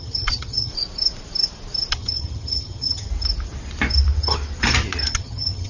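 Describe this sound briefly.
Crickets chirping at night.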